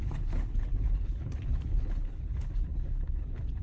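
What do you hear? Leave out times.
Inside the cab of a 2020 Ford F-150 in four-wheel-drive high, crawling up a rocky dirt track: a steady low rumble of the truck and its tyres on rock.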